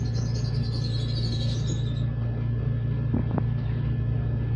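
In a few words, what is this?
lovebird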